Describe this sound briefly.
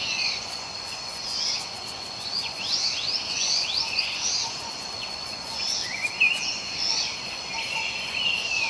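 Forest ambience: birds chirping over and over with quick sweeping calls, over a steady high-pitched insect drone.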